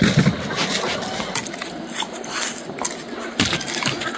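Close movement noise: a dull thump about a quarter-second in, the loudest sound, then a few sharp clicks and light scraping and rustling.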